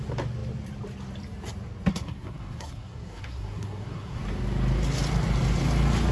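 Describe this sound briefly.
Cleaver chopping into the husk of a green coconut on a wooden block: scattered sharp knocks.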